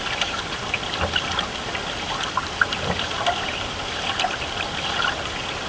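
Water washing and trickling along the hull of a paddled racing canoe under way, with a few soft thumps.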